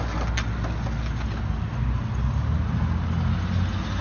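Low, steady rumble of skateboard wheels rolling on rough asphalt, mixed with road traffic, with a sharp click about half a second in.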